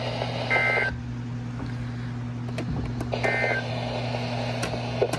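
Weather alert radio speaker playing two short, shrill two-tone S.A.M.E. data bursts, the end-of-message code after the weekly test broadcast, over static hiss and a steady low hum. A few sharp clicks follow near the end.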